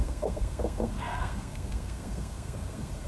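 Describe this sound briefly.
Light knocks and taps of a wood-mounted rubber stamp being pressed down by hand onto paper on a table.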